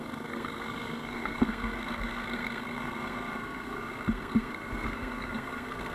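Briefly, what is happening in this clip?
Yamaha Ténéré motorcycle engine running at a steady speed on a rough off-road track.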